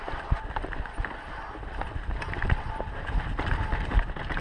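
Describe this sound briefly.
Mountain bike riding fast down a rough dirt singletrack: continuous rattle and clatter of the bike over roots and rocks with tyre noise on dirt, dense with sharp knocks, over a steady low rumble.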